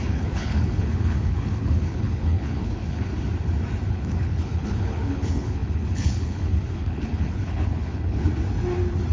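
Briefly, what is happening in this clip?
Long CSX freight train rolling past: a steady low rumble of wheels on rail, with an occasional click.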